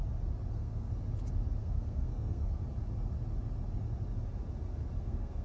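Steady low road and engine rumble heard inside the cabin of a moving car.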